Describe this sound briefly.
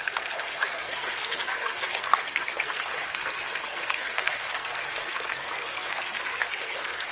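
Shallow mountain stream flowing over rocks, a steady rush and trickle of water.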